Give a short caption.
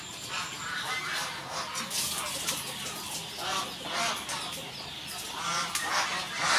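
Poultry honking repeatedly in short, irregular calls, with a couple of sharp clinks.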